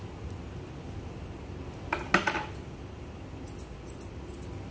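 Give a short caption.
Grooming shears snipping through a Pomeranian's coat in quick, irregular clicks.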